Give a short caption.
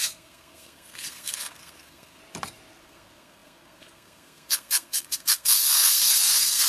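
Aerosol can of 3M Super 77 spray adhesive spraying.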